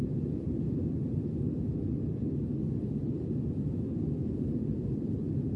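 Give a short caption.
Steady low rumble of an airplane in flight, engine and airflow noise heard from inside the passenger cabin.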